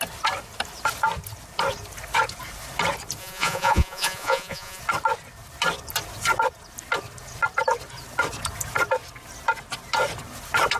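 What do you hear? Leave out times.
Chunks of wild boar meat searing in a cast-iron Dutch oven over charcoal.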